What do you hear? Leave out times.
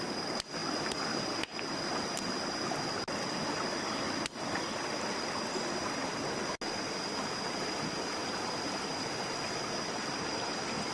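Shallow stream flowing over rocks: a steady rush of water.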